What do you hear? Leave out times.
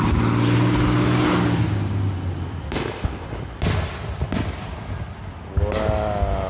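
Fireworks shells bursting overhead.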